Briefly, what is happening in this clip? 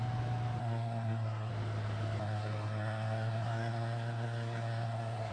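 M8 High-Speed Tractor's Continental AOS-895-3 six-cylinder air-cooled petrol engine running as the tracked vehicle drives, a steady low engine note with a higher whine that wavers up and down.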